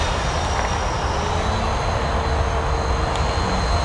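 Blade 450 3D electric RC helicopter in flight: its motor and rotor give a steady high whine made of a few fixed tones, shifting slightly in pitch as it flies a loop.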